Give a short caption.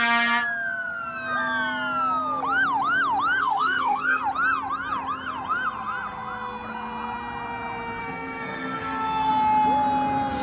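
Fire engine sirens from several passing trucks, wailing up and down over one another.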